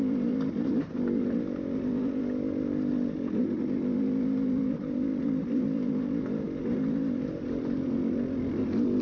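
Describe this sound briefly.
Enduro dirt bike engine running under load on a trail ride, its revs rising and falling with the throttle.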